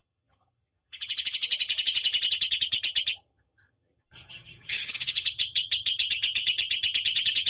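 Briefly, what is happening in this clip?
Kapas tembak bulbul singing its harsh, fast rattling 'tembakan'.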